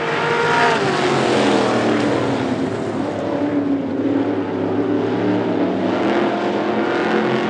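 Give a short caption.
Street stock race cars' V8 engines running as a line of cars passes on a dirt oval, the engine pitch rising and falling.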